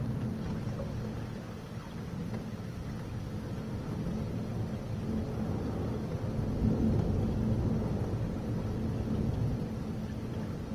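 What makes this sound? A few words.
thunder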